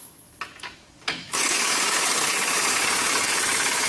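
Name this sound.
air wrench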